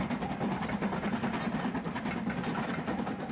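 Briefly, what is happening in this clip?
Steam train running at speed.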